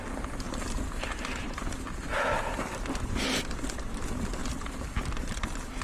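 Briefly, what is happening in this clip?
Mountain bike riding over a dirt trail: a steady rolling rumble of tyres and drivetrain, with a few brief clatters and rattles as it goes over bumps.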